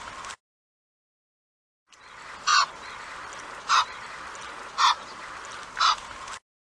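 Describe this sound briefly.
Egyptian goose calling.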